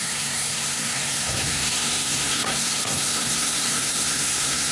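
Minced garlic sizzling in a little leftover beef grease in a nonstick frying pan, a steady frying hiss. A couple of light taps a little past halfway as a wooden spoon stirs it.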